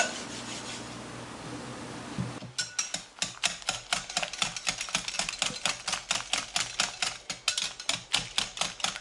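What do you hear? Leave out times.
Wire balloon whisk beating eggs and sugar in a glass bowl: rapid, regular clicking strokes of the wires against the glass, in two long spells with a short pause between them.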